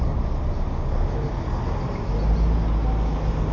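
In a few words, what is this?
motorcycle engine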